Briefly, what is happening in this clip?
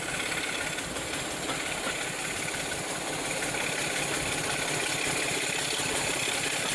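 A Class 26 diesel locomotive's Sulzer six-cylinder engine running steadily at the head of a moving train, heard from an open window of a carriage behind it, mixed with the steady rolling and rush of the train.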